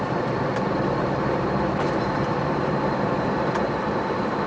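Iveco Stralis truck driving at a steady pace, its diesel engine running evenly under continuous road noise, with several short sharp clicks scattered through.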